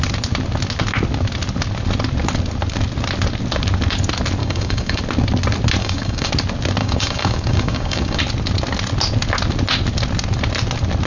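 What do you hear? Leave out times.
Crackling fireplace ambience: irregular pops and crackles scattered throughout over a steady low rumble.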